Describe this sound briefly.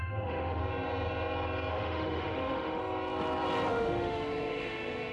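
Freight diesel locomotive's multi-chime air horn sounding for a grade crossing: two short breaks early on.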